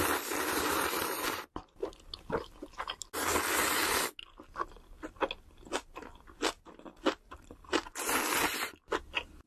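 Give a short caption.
Close-miked mukbang eating: a person eating black bean sauce noodles.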